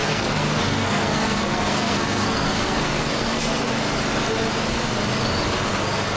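Street ambience: a steady low rumble of distant traffic, with a few faint clicks.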